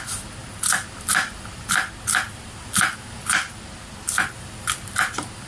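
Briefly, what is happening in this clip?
Chef's knife chopping string beans on a wooden cutting board.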